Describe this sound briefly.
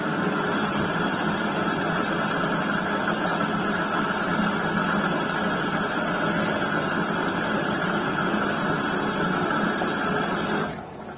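LG intellowasher 5 kg front-loading washing machine running its wash, the drum turning the load.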